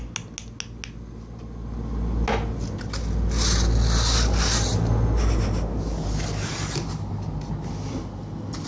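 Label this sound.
hand brush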